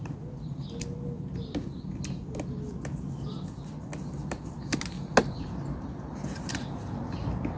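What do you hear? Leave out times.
A few scattered sharp clicks of a hand tool on the Flymo mower's motor-mount bolts as they are tightened.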